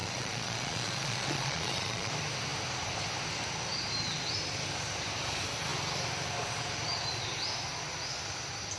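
Outdoor ambience: a steady low rumble under an even background hiss, with a few short, high, upward-sliding chirps, twice in small groups.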